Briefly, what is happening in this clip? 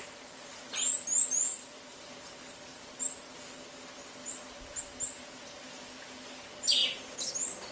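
Outdoor bird-hide ambience.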